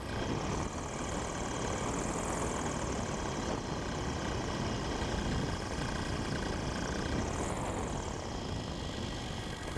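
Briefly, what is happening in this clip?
Paramotor engine and propeller running under heavy wind rush on the microphone.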